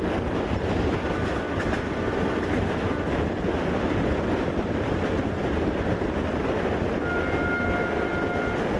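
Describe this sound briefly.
Passenger train running at speed, heard from an open coach window: a steady rumble of wheels on the rails with clickety-clack over the rail joints.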